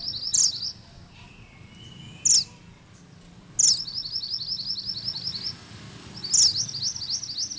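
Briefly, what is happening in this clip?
Male mountain minivet singing.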